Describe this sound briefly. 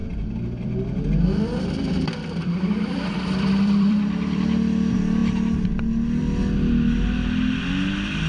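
Toyota Supra's engine launching hard down the drag strip on a quarter-mile pass, its pitch climbing again and again as it pulls through the gears.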